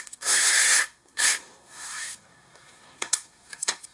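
Aerosol brake and chain cleaner sprayed in four short hissing bursts onto a motorcycle's brake caliper pistons, the second burst the longest, then a few light clicks as the can and caliper are handled.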